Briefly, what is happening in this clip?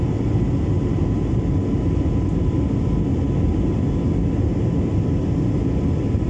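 Jet airliner cabin noise at a window seat beside the engine in flight: a steady, unchanging rush of engine and airflow noise, heaviest in the low end, with a faint steady high whine.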